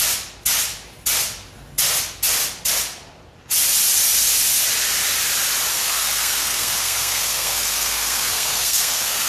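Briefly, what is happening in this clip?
Compressed-air paint spray gun hissing as silver metallic base coat is blended onto panels. Long passes with the trigger held are broken by a few short pauses.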